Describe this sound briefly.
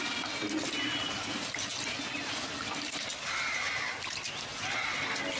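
Moong dal being washed by hand in water in a stainless steel bowl: sloshing and swishing water with many light clicks of grains and fingers against the metal.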